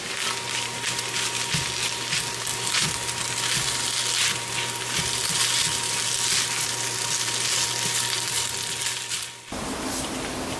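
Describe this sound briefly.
Pineapple fried rice sizzling in a frying pan while a wooden spatula stirs and scrapes it, with small clicks from the spatula over a steady low hum.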